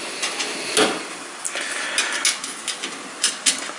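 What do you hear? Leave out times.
Clicks and light knocks of a 3.5-inch hard drive being handled and slid into the steel drive bay of a Dell XPS desktop case.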